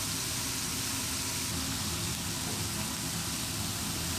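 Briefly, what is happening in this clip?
Beef burger patties sizzling steadily on a flat-top griddle, over a constant low machine hum.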